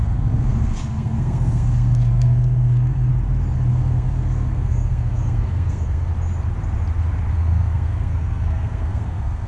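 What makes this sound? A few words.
train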